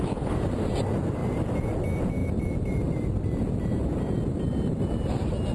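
Steady wind rush buffeting the microphone of a camera on a flying paraglider's risers. Under it, a faint paragliding variometer beeps, its pitch rising and falling and then sitting higher in the last couple of seconds.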